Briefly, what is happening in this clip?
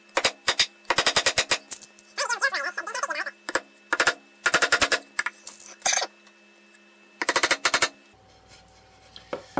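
Claw hammer driving small nails into a plywood board: about ten quick runs of light taps, one run per nail, with short pauses between while the next nail is set.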